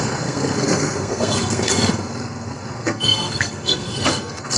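Steady workshop and street background noise with a few short, sharp clicks.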